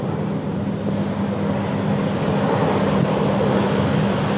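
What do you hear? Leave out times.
Distant jet noise from an Airbus A380's four Rolls-Royce Trent 900 turbofans as the airliner flies overhead: a steady rumble that grows a little louder.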